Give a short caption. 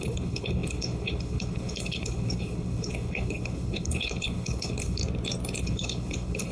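Aquarium filter running faintly: a steady low hum with an irregular light crackle of water and bubbles.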